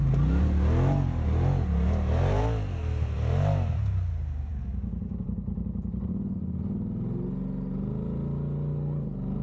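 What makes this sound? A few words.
UTV engine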